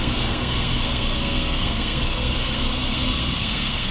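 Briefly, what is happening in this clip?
Motorcycle engine running at road speed under heavy wind rush over the camera.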